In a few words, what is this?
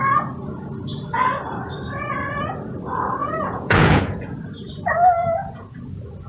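cat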